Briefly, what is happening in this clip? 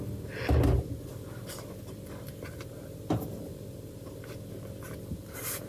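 A hand squeezing and rubbing a clear glove stuffed with water beads (Orbeez) on a metal surface, giving scattered soft squelches, rubs and small clicks.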